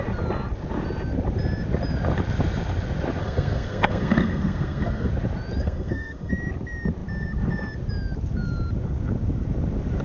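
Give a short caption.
Wind rushing over the camera microphone during a tandem paraglider flight, loud and steady, with a faint thin tone that slowly rises and falls in pitch.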